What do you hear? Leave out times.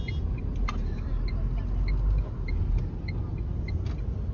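Car cabin road noise from a car driving at low speed: a steady low rumble.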